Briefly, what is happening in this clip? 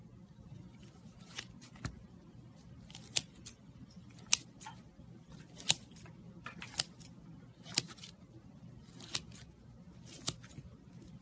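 Metal scissors snipping again and again into a soft, glittery lump.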